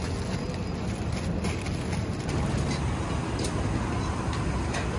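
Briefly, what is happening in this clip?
Steady low rumbling noise of a busy outdoor street-food stall.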